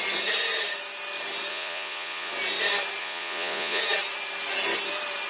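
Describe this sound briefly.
Table saw running with a steady whine, its blade nibbling a wooden disc in a string of short cuts as the disc is turned against it to round off the corners of an octagon.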